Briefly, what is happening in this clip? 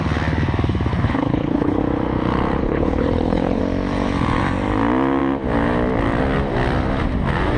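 Dirt bike engine, ridden hard around a motocross track, loud and close. The pitch repeatedly climbs as the rider accelerates and drops as he backs off or shifts.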